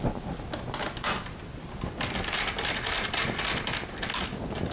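Small screwdriver clicking and scraping at a circuit board's screw-terminal block while a wire is fastened in, a run of light ticks with one sharper click about a second in.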